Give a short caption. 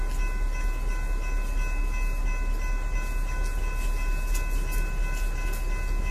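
Railroad grade-crossing warning bell ringing steadily, with a low wind rumble on the microphone.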